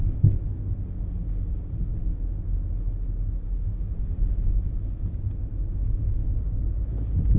berlin, friedrichstraße: taxifahrt - the city, the country & me: taxi ride
the city, the country & me: may 18, 2010
Berlin, Germany, 18 May 2010, ~23:00